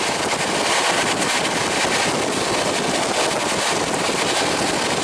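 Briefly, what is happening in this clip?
Express passenger train running at high speed, heard from an open coach doorway: a steady rush of wind and wheel-on-rail noise.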